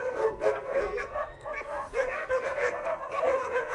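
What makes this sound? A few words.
dog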